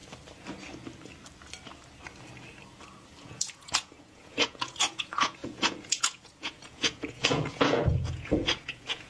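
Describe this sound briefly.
Close-miked eating of raw red prawns: many small clicks and crackles as the shells are peeled by hand, with wet sucking and slurping as the heads are sucked out.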